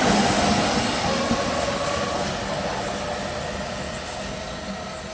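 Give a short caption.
Trenitalia Rock double-deck electric multiple unit running past.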